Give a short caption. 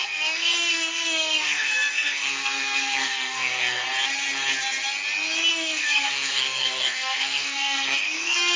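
Dremel rotary tool running at high speed with a 3D-printed helical sanding drum sanding a block of wood: a high motor whine over the rasp of the sanding band. The pitch rises and falls over and over as the drum is pressed into the wood and eased off.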